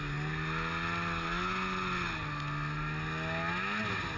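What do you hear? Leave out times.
Polaris XC snowmobile's two-stroke engine running under a rider.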